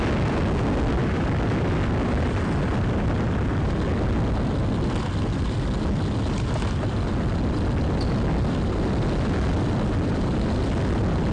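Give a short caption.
A moving motorbike's steady riding noise: engine running with wind rushing over the microphone, a low, even rumble that barely changes.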